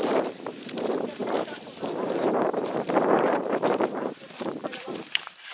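Footsteps crunching and dry brush rustling against legs while walking through dry scrub, in an irregular run of noisy steps that eases off about four and a half seconds in.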